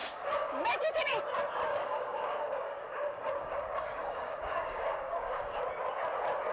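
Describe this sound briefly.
A large pack of dogs barking together, a dense, continuous din of many overlapping voices with no pauses.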